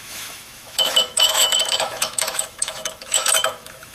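A run of quick, irregular metallic clicks and clinks for about three seconds, starting about a second in: a 10 mm wrench working the float bowl off a Predator 212 engine's carburetor.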